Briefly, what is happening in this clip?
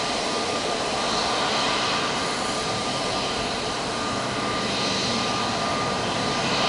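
Jet engines of a taxiing Airbus A320neo running steadily at low power, with a high whine over the rumble.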